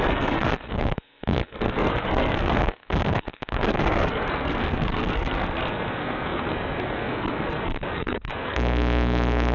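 Loud, rough noise from the FPV flying wing's video link, broken by several short dropouts. About nine seconds in it switches abruptly to a steady low buzz while the crashed wing lies on the ground.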